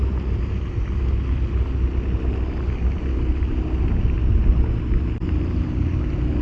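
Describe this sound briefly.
A steady low motor hum with a rumble underneath, unchanging in pitch.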